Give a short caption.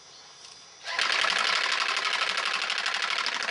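Homemade airsoft minigun, built around an AIM M4 electric airsoft gun, firing full-auto in rapid clatter.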